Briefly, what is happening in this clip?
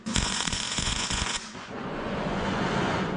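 MIG welder laying short crackling beads in four runs with brief pauses, joining a steel pipe to a cast-iron exhaust manifold.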